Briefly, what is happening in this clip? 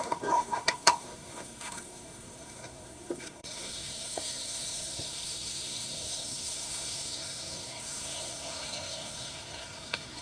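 Food sizzling in a hot pan.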